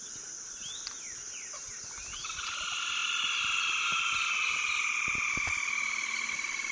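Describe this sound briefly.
Wild birds calling.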